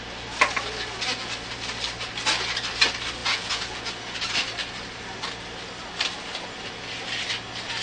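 Latex modelling balloons squeaking and rubbing in short, irregular squeals as they are twisted into a balloon hat, over a steady low hum of a train carriage.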